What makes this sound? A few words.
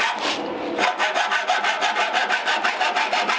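hacksaw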